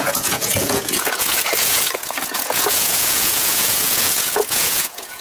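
A cardboard kettle box being opened by hand and a stainless-steel kettle pulled out of its packaging: a run of clicks and rustles, then a steady rustling for about three seconds, and a couple of light knocks near the end.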